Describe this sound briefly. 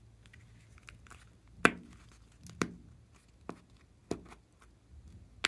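Square plastic glitter tub being handled and its snap-on lid prised off: a string of sharp plastic clicks and snaps at uneven intervals.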